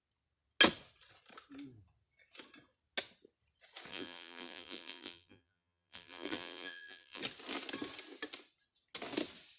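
Long-pole harvesting sickle cutting into an oil palm's crown: a sharp crack about half a second in, then several long crunching, scraping strokes as the blade saws through the fibrous frond bases.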